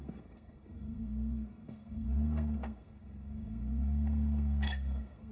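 Two-door Jeep Wrangler JK's engine revving in repeated surges under load as it crawls up a rock ledge, its pitch rising and falling with the throttle. A brief high squeak about five seconds in.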